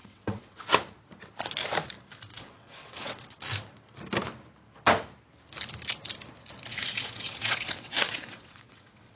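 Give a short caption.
Plastic wrapping of 2020 Prizm football card packs being torn open and crinkled.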